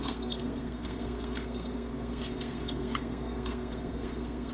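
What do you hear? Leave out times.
Close-up chewing of Flamin Hot Cheetos nachos with cheese and sour cream.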